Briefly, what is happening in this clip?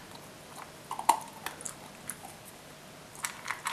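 A collie crunching and chewing dry kibble from a stainless steel bowl, in several bouts of crackling crunches with quieter pauses between them.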